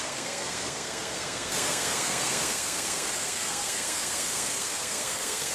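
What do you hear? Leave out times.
Steady loud rush of falling and running water from a waterfall and its river.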